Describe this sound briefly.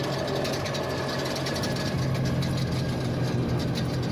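Engine of an off-road side-by-side running hard at speed.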